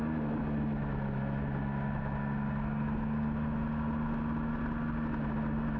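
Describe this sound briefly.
Middleweight superbike race motorcycle engine running hard at high revs under heavy wind rush.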